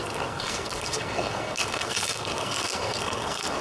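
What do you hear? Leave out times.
Close-miked chewing of a mouthful of raw beef koi and sticky rice: wet smacking and small crunching clicks, scattered unevenly throughout.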